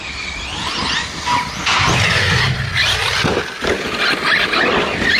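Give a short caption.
Electric brushless RC basher trucks driving on dirt: a high motor and drivetrain whine that rises and falls with the throttle, with tyres scrabbling on the dirt. A couple of sharp thumps from the trucks hitting the ground.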